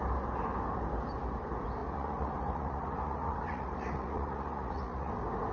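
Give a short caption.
Short bird calls now and then, some in quick pairs, over a steady rushing background noise.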